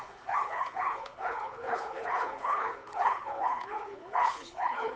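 Dogs barking over and over, about two or three short barks a second.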